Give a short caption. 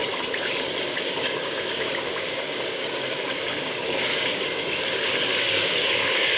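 Chicken pieces sizzling in hot oil in a metal pan, moved now and then with a steel ladle.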